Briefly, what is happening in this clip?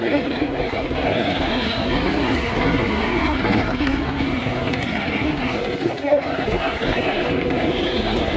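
Traxxas Rustler 4x4 RC truck driving hard off-road, heard close up from on board: its electric motor whines, rising in pitch as it speeds up and easing off now and then, over the steady rumble and rattle of the tyres and chassis on dirt and leaf litter.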